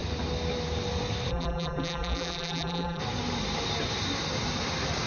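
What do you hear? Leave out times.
Sawmill band saw running and cutting through a log.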